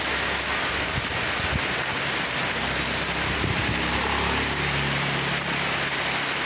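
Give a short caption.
Heavy rain pouring onto a wet asphalt street, a steady dense hiss.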